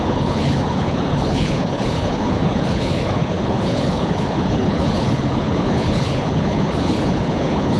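An 8-colour rotogravure printing press running, its rollers, film web and drying blowers making a steady, even machine noise with a faint high whine.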